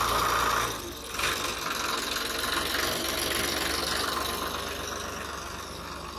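Diesel tractor engine running, loud at first, dropping sharply about half a second in, then running steadily and slowly fading as the tractor moves off.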